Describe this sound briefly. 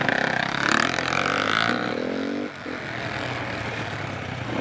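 Single-cylinder engine of an SWM 300 enduro motorcycle, heard from on the bike, with the revs rising and falling as the throttle is worked over rough dirt trail.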